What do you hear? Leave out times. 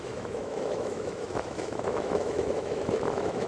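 Longboard wheels rolling over a concrete sidewalk.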